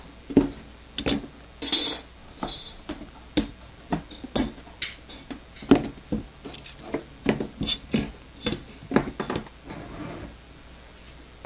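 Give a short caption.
Leather being cut with a snap-off utility knife against an aluminium straightedge on a cutting mat: irregular knocks and clicks as the ruler and knife are set down and moved.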